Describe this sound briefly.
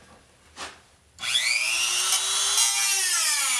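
A few knocks and clicks.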